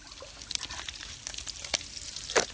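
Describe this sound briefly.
Greens stir-frying in a steel wok: a steady sizzle, with a wooden spatula scraping and knocking against the pan in many short clicks.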